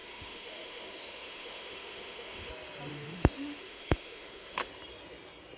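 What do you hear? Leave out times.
A few sharp clicks and knocks over a faint steady hiss, from a sprayer tank and its containers being handled.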